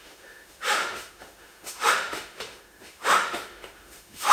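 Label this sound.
breathing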